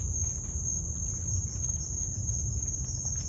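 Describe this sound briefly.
Night chorus of crickets: a steady, high-pitched trill, over a low rumble.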